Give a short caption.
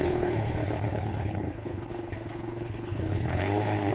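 Lifan 163FML 200cc single-cylinder four-stroke engine in a Doodlebug minibike, revving up and easing off several times as the bike is ridden; the owner thinks it runs lean under load.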